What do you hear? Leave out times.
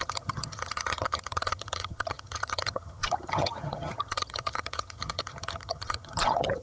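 Sea water sloshing and gurgling around a camera at and below the surface, muffled underwater, with several louder splashes.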